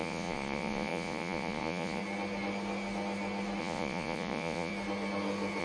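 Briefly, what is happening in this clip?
Bosch MUM58L20 stand mixer's motor switching on and running with a steady hum, its kneading hook working a butter-and-flour shortbread dough in the stainless-steel bowl, likely at speed setting 4. The machine runs quietly.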